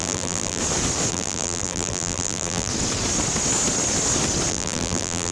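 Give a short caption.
Steady wind and road noise of a car driving at speed: a constant deep rumble under a hiss, with wind on the microphone.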